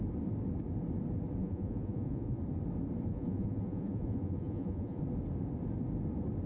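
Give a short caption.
Steady jet-engine and airflow noise heard inside an airliner cabin in flight: an unbroken low rush with a steady tone held above it.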